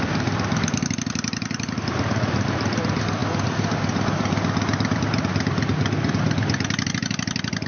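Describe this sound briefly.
Motorbike engine running while riding slowly through dense street traffic, with heavy wind rush on the microphone.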